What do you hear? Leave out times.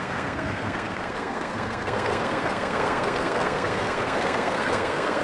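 Heavy downpour in a thunderstorm: a steady hiss of hard rain with thunder rumbling.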